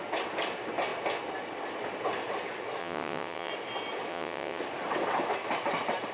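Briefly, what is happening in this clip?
Moving Indian Railways express passenger train heard from on board its coaches.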